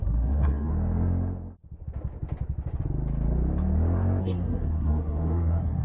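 TVS Ntorq 125 scooter's single-cylinder engine running under way, with wind on the microphone. About one and a half seconds in, the sound drops sharply for a moment, then the engine's pulses pick up and its pitch rises and later falls with the throttle.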